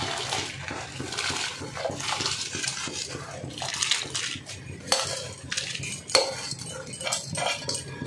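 Soaked rice is tipped into a pot of boiling water and stirred with a metal spoon: the water bubbles while the spoon scrapes and clinks against the pot several times.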